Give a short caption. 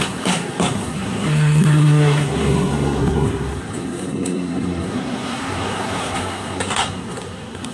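A cardboard box being handled and taped up: a quick series of sharp knocks and taps of the box.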